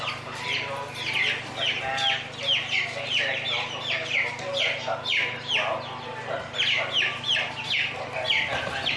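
Young pullets peeping and cheeping, a quick run of short, high calls that fall in pitch, several a second.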